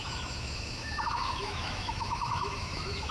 TaoMi Village, Puli Township - In the morning
Frogs sound, Bird calls
Zoom H2n MS+XY